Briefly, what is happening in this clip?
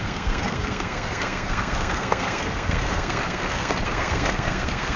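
Water rushing and splashing along the hull of a small electric boat under way on open water.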